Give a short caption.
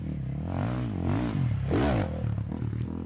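Enduro dirt bike engines revving hard and easing off again and again, the pitch climbing and falling as the throttle opens and closes on a rough climb.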